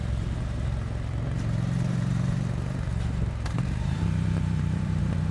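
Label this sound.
motorcycle engine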